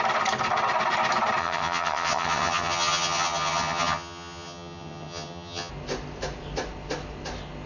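A small hand saw with a thin blade, held flat, cuts a wooden sliver glued into a crack flush with the reed pan in quick, short strokes. The sawing stops abruptly about three and a half seconds in, and faint light clicks follow.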